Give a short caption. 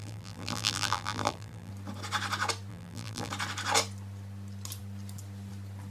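Chef's knife slicing through raw chicken breast and scraping on a plastic cutting board in several short strokes, over a low steady hum.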